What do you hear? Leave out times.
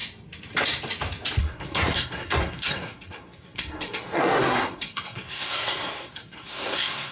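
Small objects being handled on a wooden dresser: a run of sharp clicks and knocks as things are picked up and set down, with stretches of rustling between them.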